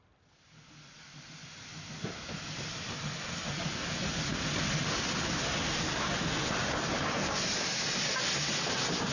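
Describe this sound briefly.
LB&SCR E4 class 0-6-2 tank steam locomotive B473 passing close by with its cylinder drain cocks open: a loud hiss of escaping steam over the clank and clicking of wheels and motion on the rails.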